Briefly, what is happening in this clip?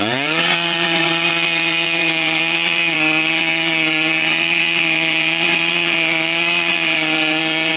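Stihl MS 881 chainsaw at full throttle cutting mahogany.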